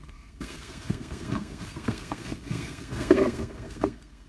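Soft rustling with light clicks and taps from small plastic toy figures being handled. It starts about half a second in and stops about three and a half seconds in.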